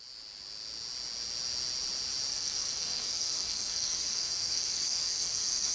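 Cicadas calling in a chorus: a steady, high, dense buzz that fades in over the first second or so and then holds.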